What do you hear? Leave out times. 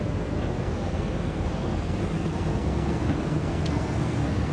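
Steady, loud rushing noise with no distinct events.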